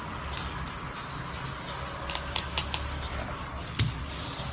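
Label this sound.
packaging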